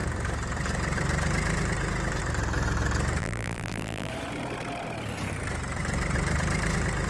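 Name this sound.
tractor engine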